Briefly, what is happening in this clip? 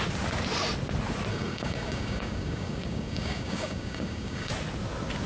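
Wild mushrooms being handled on a wooden board and cut with a small knife: a few sharp clicks and soft scrapes.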